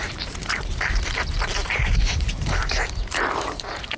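Wet, irregular sucking, slurping and smacking of a mouth feeding on blood from a small animal held to the lips.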